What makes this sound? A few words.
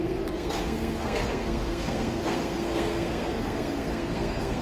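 subway train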